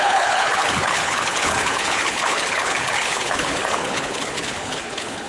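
Spectators in a sports hall clapping and cheering as a still rings routine ends with the dismount. A voice calls out briefly at the start, and the clapping slowly dies away.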